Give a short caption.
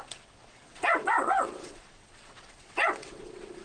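Kittens meowing.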